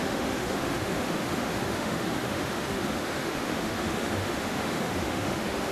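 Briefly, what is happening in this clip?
Fast mountain stream rushing over boulders in whitewater rapids.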